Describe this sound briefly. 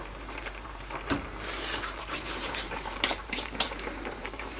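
Kitchen tap running into a steel sink in two spells.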